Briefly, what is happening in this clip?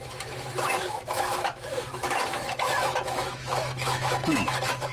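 Small Tecumseh engine of a Craftsman Eager 1 edger being cranked over by its recoil starter with the spark plug out and grounded for a spark test.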